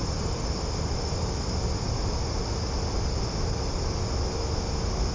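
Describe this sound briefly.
Outdoor ambience of insects, crickets, chirring in a steady high-pitched band over a low rumble that grows louder.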